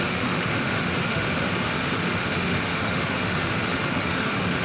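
Diesel engines of heavy earthmoving machinery running steadily, with no distinct knocks or changes.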